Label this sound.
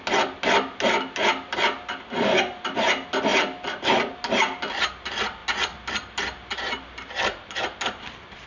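metal file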